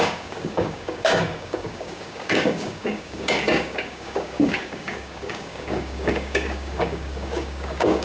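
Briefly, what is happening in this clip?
Metal bar clamps being adjusted and tightened on an edge-glued maple panel: irregular clicks, knocks and clanks as the jaws slide on the bars and the handles are turned, bringing the glue joint closed.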